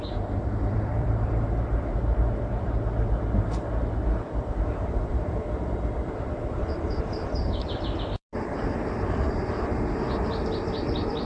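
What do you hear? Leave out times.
A red NSB electric multiple-unit passenger train moving slowly along the station track, giving a steady low rumble of running gear and wheels on rail.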